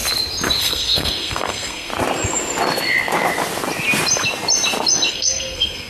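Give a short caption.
Garden songbirds singing.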